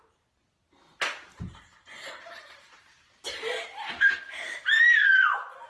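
A raw egg cracked once against a person's head, a single sharp crack about half a second in. Loud laughter and a high cry follow in the second half.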